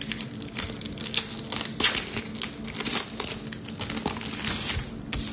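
Foil wrapper of a trading-card pack crinkling and tearing as it is opened by hand, with the cards rustling, in a dense irregular run of crackles.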